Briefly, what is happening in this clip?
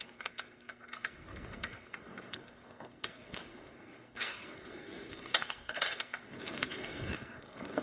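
Quarter-inch bolts being handled and pushed into the holes of a metal frame by hand: irregular small metallic clinks and clicks.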